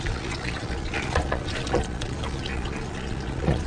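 Shredded chicken being stirred through a thin sauce in a slow cooker crock with a spatula: wet sloshing with a few sharp clicks, the loudest near the end.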